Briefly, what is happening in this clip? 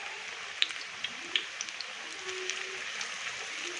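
Gram-flour pakora batter deep-frying in hot oil in a frying pan, sizzling and crackling steadily. A few sharp clicks stand out.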